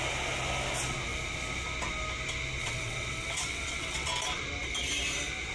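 A few light clicks and taps as a plastic car bumper is handled, over a steady background hum.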